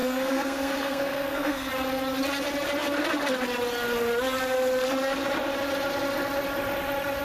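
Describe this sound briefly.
Brushless electric RC boat running at speed.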